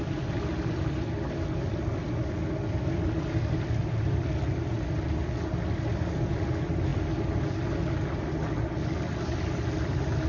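Masala-coated fish deep-frying in a large wok of hot oil, sizzling and bubbling steadily over a constant low rumble.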